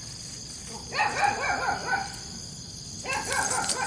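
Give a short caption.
A dog barking and yipping again and again in short calls.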